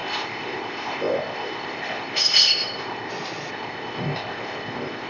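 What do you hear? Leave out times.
Scattered knocks and clinks of ceramic tile work, a hand tool chipping at broken tile pieces.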